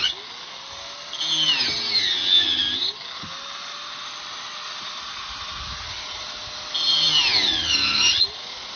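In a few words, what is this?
power drill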